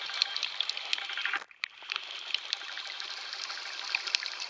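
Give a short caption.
Seawater washing and gurgling around an underwater camera moving through shallow water over a coral reef: a steady hiss flecked with fine crackling. It cuts out briefly a few times.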